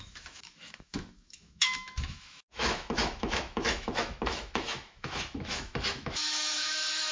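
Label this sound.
angle grinder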